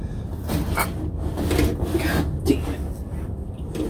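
Scattered scuffs, rubs and knocks of a person shifting about on the ground under a motorhome, over a low steady hum.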